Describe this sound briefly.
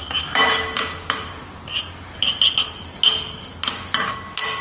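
Metal spoon stirring sesame seeds in a glass mixing bowl, scraping and clinking against the glass, with a short ring after some of the knocks.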